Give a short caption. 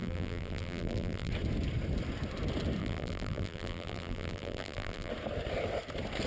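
Mountain bike riding down a dirt forest trail: a steady rumble of tyres and wind on the microphone, with the bike rattling in many sharp clicks over the rough ground.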